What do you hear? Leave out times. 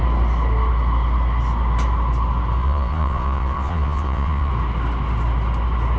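A train running steadily at speed, heard from inside the carriage: an even low rumble with a steady hum held above it.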